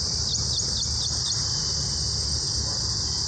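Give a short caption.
Steady high-pitched insect drone, cricket-like.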